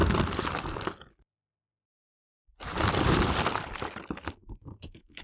Sound effects > Natural elements and explosions
sounds of rock, brick, stone or debris impact falling sounds. inspired by fate stay night heavens feel lost butterfly berserker vs saber alter and lion king 1/2 movie when timon destroyed the tunnels to make a sky light.
avalanche, break, breaking, brick, bricks, crush, debris, dirt, drop, earth, elemental, fall, falling, gravel, hit, impact, movement, pebbles, rock, rocks, rubble, stone, stones